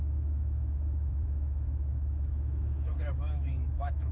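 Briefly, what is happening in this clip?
Steady low drone of a car's engine and tyres heard from inside the cabin while driving, with a man's voice speaking now and then.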